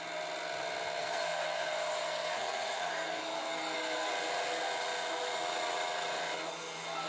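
Hydraulic press running with a steady hum and whine as its wedge blade pushes down through stacked cast metal discs. The sound drops away for under a second near the end, then comes back.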